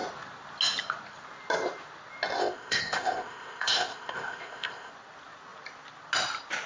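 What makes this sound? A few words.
wok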